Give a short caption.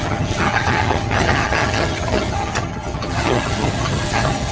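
Forge shop machinery running: the steady low hum and hiss of a flywheel-driven forging press and its furnace, with irregular metal clanks and knocks throughout.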